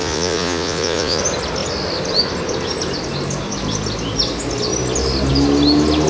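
Siberian husky giving one long, drawn-out howling vocalization that starts about five seconds in and rises slightly in pitch as it grows louder. Small birds chirp throughout.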